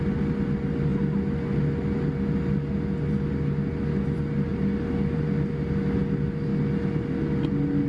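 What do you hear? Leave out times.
Cabin noise of a Boeing 787-8 taxiing, with its Rolls-Royce Trent 1000 engines at low thrust.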